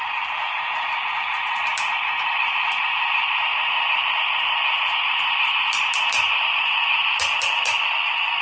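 HO scale model diesel switcher running slowly along the track pushing boxcars: a steady whirring hiss from its motor and wheels, growing slightly louder. There is a single light click about one and a half seconds in and two quick runs of three clicks in the second half.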